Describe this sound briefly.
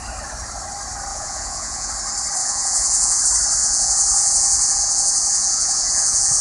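Insects buzzing.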